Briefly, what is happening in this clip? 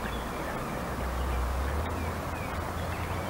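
Lakeside outdoor ambience.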